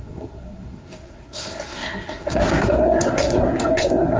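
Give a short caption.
A turntable spinning a freshly poured paint canvas, its bearings running with a steady rumble and faint hum.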